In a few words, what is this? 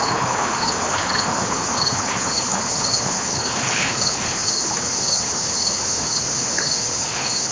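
cricket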